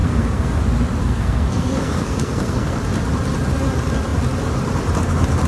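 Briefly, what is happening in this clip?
Honeybees from a swarm buzzing in a steady hum, with a low rumble underneath.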